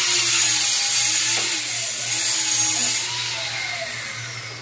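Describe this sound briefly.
Cordless drill-driver driving a screw through a metal fitting plate into a plywood door panel.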